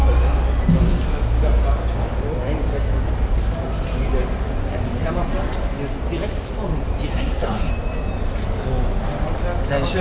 Berlin, Sanderstr. - night sounds
saturday night ambience sanderstr. neukölln berlin
Berlin, Deutschland, 6 November, 23:15